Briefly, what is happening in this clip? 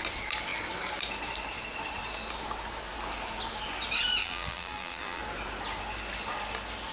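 Rural outdoor ambience of birds and insects.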